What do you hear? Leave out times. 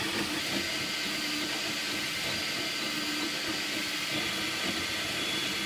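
JGAURORA Z-603S desktop FDM 3D printer running a print: the stepper motors whir in held tones that shift in pitch as the print head moves, over the steady hiss of its cooling fans.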